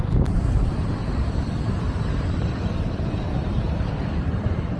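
Steady low rumble of city traffic, with a brief click about half a second in.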